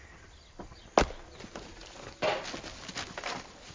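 Footsteps and rustling in dry leaf litter, with one sharp crack about a second in.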